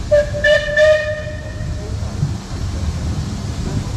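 Steam locomotive whistle sounding a short call of three quick pulses on one pitch, fading out after about a second and a half.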